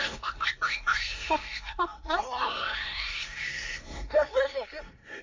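A baby laughing hard in high-pitched, rapidly repeating peals, then a run of shorter, lower laughs near the end.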